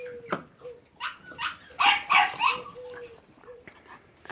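Staffordshire terrier puppies barking: a quick run of about five short, sharp barks starting about a second in.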